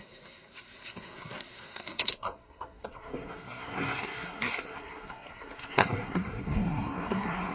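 A hooked bass jumping and thrashing at the water's surface, splashing. From about five and a half seconds in, knocks and a louder low rumble from the boat join in.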